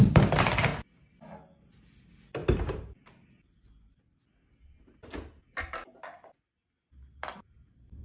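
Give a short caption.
A string of separate household knocks and clunks.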